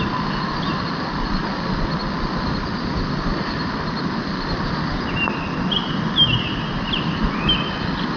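A putter striking a golf ball once, a single sharp click about halfway through, over quiet outdoor ambience. A bird chirps a string of short high notes just after it.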